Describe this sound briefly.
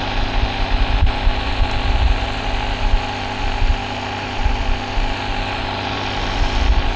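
A steady mechanical hum like an engine idling, with an uneven low rumble underneath.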